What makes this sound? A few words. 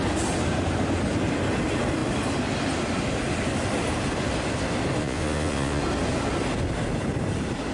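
freight train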